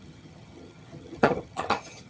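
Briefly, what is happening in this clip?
Metabo cordless drill-driver running in short spurts as it drives screws into aluminium frame brackets, mixed with clicks and knocks of metal parts and tools being handled on a workbench.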